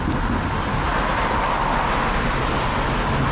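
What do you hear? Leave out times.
City street traffic.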